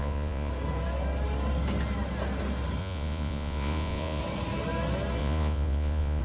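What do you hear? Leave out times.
Komatsu PC138US-10 hydraulic excavator running with its diesel engine under steady load while the boom, arm and bucket move and the upper structure swings.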